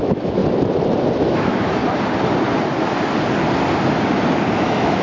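Sea water rushing and breaking along the hull of a surfaced submarine underway, with wind buffeting the microphone. The rush turns hissier about one and a half seconds in.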